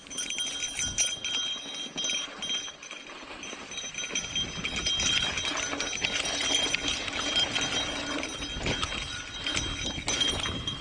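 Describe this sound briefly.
Mountain bike rolling fast down a rocky dirt trail: tyres on dirt and rock over a steady rush of noise, with frequent knocks and rattles from the bike as it hits rocks and bumps.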